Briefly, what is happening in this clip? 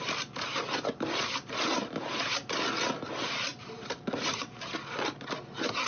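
Fast, aggressive fingernail tapping and scratching close to the microphone: a dense run of quick taps over a continuous rasping scratch.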